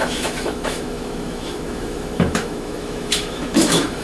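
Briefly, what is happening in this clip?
Kitchen handling noise: a scattered run of light clicks and knocks as containers and a spice jar are put down and moved on a countertop.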